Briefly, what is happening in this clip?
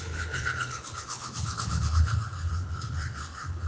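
Teeth being brushed with a toothbrush.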